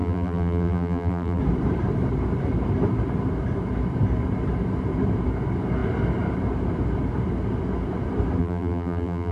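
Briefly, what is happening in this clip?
Osaka Metro 66 series electric train (Toshiba IGBT inverter) running at speed.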